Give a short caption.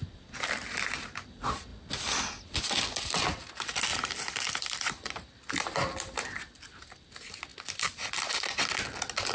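Small plastic packets of diamond-painting drills crinkling and being torn open in irregular bursts.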